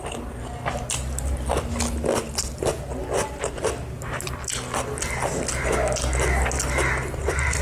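Close-miked chewing of a mouthful of chicken biryani, with many sharp wet smacks and clicks of mouth and lips, over a low steady hum.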